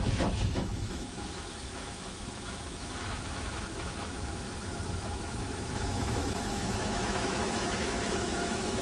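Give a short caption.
Steam locomotive hissing steam.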